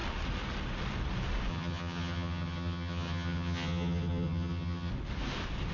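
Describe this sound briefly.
Heavy wind-driven rain beating on a car's windshield and body while driving through a thunderstorm, over a steady low rumble of wind and road noise.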